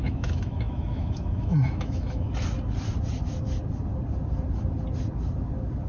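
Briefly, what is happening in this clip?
Small clicks and scrapes of a spoon working in a paper dessert cup, over a steady low rumble inside a car's cabin.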